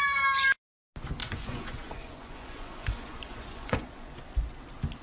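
A cat's drawn-out meow ends just under a second in. After a short break there is a steady low background with scattered light clicks and knocks, louder near the end.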